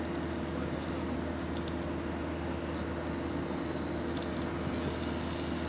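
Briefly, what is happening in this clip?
Cabin noise of a moving passenger van: a steady engine drone under road and wind noise.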